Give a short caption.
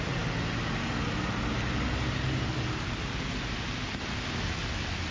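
Heavy rain pouring onto pavement as a steady hiss. Cars and motorbikes pass on the wet road alongside, and their low rumble swells and fades now and then.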